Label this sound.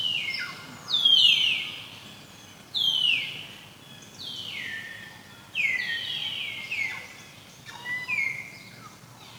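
bird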